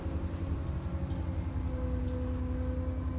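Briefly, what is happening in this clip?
ADL Enviro 400 E40D double-decker bus under way, heard from inside the passenger saloon: a deep engine rumble with a steady turbocharger whine on top, its pitch shifting slightly as the bus changes speed.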